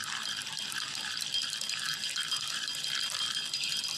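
Lake water lapping and trickling, a steady splashy hiss with many small drip-like clicks.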